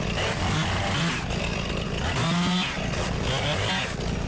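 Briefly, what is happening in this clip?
Gas chainsaw running and revving up and down as it cuts brush, with a steady low engine hum underneath.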